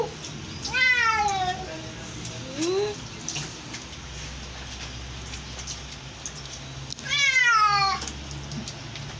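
A wet Siamese-type cat meowing while being handled in the sink: two long, loud meows that fall in pitch, about half a second in and near the end, with short rising calls at the start and around two and a half seconds in.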